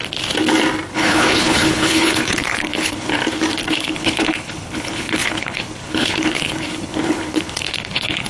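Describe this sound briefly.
Dry instant ramen noodles crunching and crackling as hands crumble and break them, in dense, irregular bursts of small snaps.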